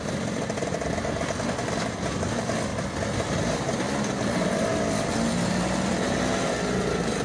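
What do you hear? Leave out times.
Motorcycle engine running.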